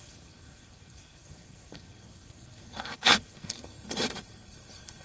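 Two short scraping rubs about a second apart, the first louder: a thin wooden stick being handled against a cardboard box.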